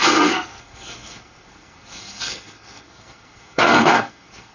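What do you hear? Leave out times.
A crossbow bolt being worked loose from a solid wooden door: wood scraping and rubbing in two bursts.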